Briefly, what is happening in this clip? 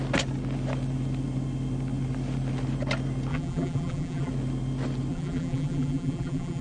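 Steady low hum inside a parked, idling police patrol car, with a few short crackles and a sharp click along the way.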